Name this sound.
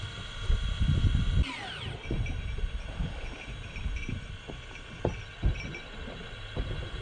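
electric motor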